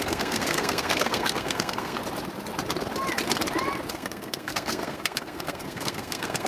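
A flock of pigeons flapping their wings as they come in and land on a pole-mounted landing rack: a dense, irregular run of sharp wing claps over a rustling haze. Two faint short chirps come about halfway through.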